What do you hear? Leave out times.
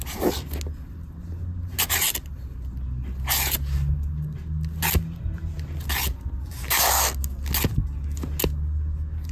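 Bagged comic books being flipped through one by one in a shop bin.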